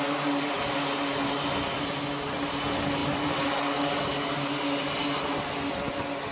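Steady drone of an E-2 Hawkeye's twin turboprop engines running, a constant propeller hum under a rushing noise, cutting in abruptly at the start.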